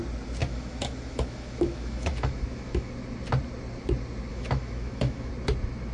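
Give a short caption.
Buffet Super Dynaction tenor saxophone keys pressed and released by hand.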